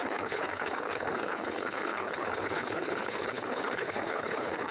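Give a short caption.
Steady rush of wind noise and engine drone from a moving vehicle on the road.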